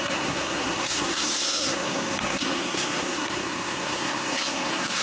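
A steady mechanical hum with hiss, broken by several brief clicks and short rustles.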